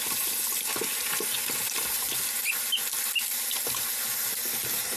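Cold water running in a thin stream from a kitchen tap into a stainless steel sink while cabbage heads are rinsed by hand, with small splashes and handling clicks and a few short high squeaks a little past halfway.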